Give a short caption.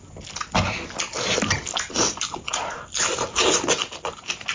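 Close-miked eating sounds of a person chewing spiced mutton and rice: irregular wet chewing, lip-smacking and squelching.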